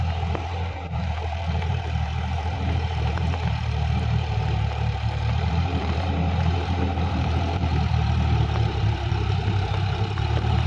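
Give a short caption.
Sonalika DI-50 RX tractor's diesel engine running steadily under load while its rotary tiller churns a flooded paddy field, growing louder as the tractor comes closer.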